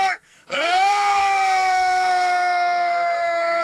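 Radio football commentator's drawn-out goal shout, the long held 'gooool'. It breaks off briefly near the start, then is held again for about three seconds, slowly falling in pitch.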